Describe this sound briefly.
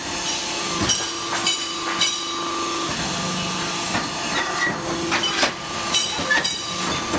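DF10-10 automatic hydraulic interlocking brick machine cycling.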